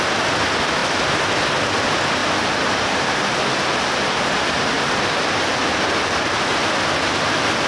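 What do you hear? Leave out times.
Heavy thunderstorm rain pouring down in a dense, steady hiss.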